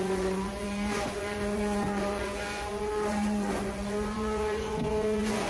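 Lawnmower running at a steady pitch as a constant drone, with a few soft clicks over it.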